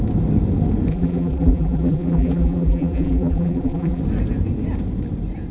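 Cabin noise of a Boeing 737-700 on its landing rollout: a steady low rumble of engines and runway, with the spoilers deployed, fading out near the end.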